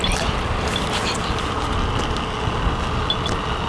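Steady low rumble of wind on the microphone outdoors, with a few faint short knocks.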